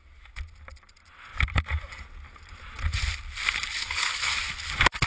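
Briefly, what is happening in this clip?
Skier tumbling through deep powder, heard on a helmet camera.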